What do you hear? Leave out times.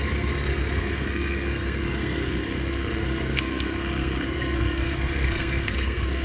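Yamaha TW200's single-cylinder four-stroke engine running steadily while riding along a sandy dirt trail, with the occasional light clatter from the bike over the bumps.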